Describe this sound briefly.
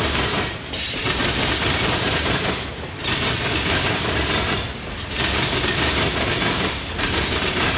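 Freight cars of a mixed freight train rolling past on the near track.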